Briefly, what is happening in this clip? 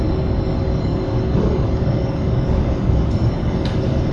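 Steady low rumble and hum inside an old Astra IVA metro car.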